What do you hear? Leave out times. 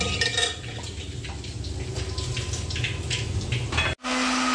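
Masala frying in a pan, with a few clinks of utensils.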